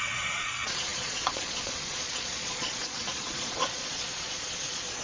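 Tap water running steadily into a sink while a face is washed by hand, with a few soft splashes.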